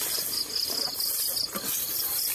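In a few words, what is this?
insect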